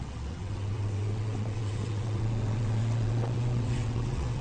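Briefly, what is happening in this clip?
Tofaş car's four-cylinder engine and exhaust heard from inside the cabin while driving.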